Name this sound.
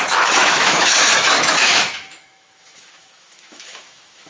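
garage door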